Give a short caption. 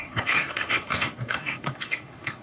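Small screwdriver turning the screws that hold the CPU heatsink down on a mini PC's motherboard.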